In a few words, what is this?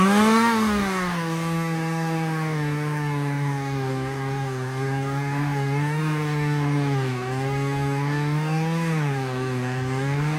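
chainsaw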